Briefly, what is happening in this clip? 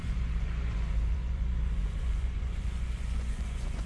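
Ford Bronco engine idling, heard from inside the cabin as a steady low hum.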